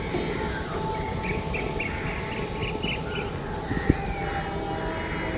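Birds chirping in short bursts over steady outdoor background noise, with a train approaching in the distance. A single sharp click about three and a half seconds in.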